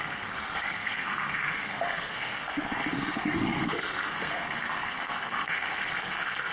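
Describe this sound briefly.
Hot-spring water trickling and flowing steadily in an indoor bath, with a few brief splashes.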